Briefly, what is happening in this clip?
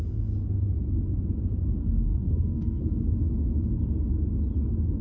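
Steady low rumble of a car driving at low speed, heard from inside the cabin: engine and tyre noise.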